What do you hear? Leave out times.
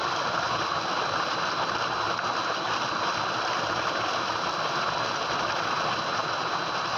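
Tubewell outlet pipe pouring a heavy stream of pumped groundwater into a concrete tank: a steady, unbroken gushing and splashing.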